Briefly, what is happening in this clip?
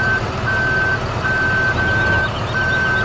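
Heavy vehicle engine running with a deep steady hum.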